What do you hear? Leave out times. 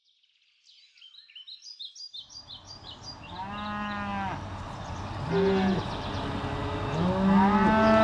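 Several cattle mooing, one long call after another and sometimes overlapping.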